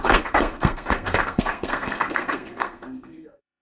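Applause, hands clapping, fading away and cut off suddenly about three and a half seconds in.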